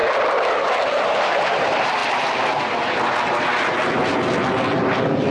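Jet noise from a Chengdu J-10 fighter's single turbofan engine as it climbs vertically and passes overhead, a loud steady rush.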